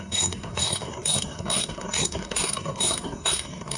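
Hand ratchet being cranked back and forth to run down a screw, each back-swing a short burst of pawl clicks, about two or three strokes a second.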